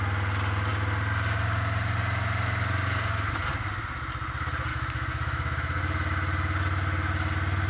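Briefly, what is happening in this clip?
ATV engine running steadily as it rides over a bumpy old railroad bed.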